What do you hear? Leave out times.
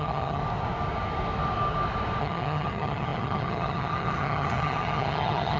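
Airbus A320neo-family jet's engines running at taxi power as the airliner turns onto the runway: a steady rumble with a thin high whine.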